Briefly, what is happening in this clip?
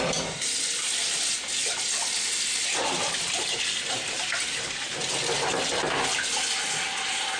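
Kitchen tap running into a stainless steel sink while dishes are washed, with a few sharp knocks and clatters.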